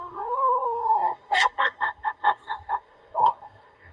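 A person's long drawn-out exclamation of surprise, followed by a run of laughter in short bursts, about six a second.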